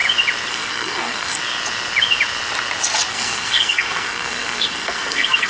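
A bird calling repeatedly in short chirps, a couple of quick notes at a time, coming back about every second and a half over a faint steady hiss.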